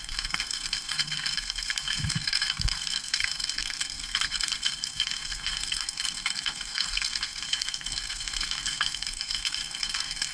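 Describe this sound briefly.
Underwater ambience over a seagrass bed: a dense, steady crackle of snapping shrimp clicking.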